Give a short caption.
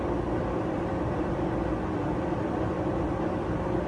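Steady hum of a stationary 413 series electric train's onboard equipment running at the platform, with a constant whine over a hiss and no change throughout.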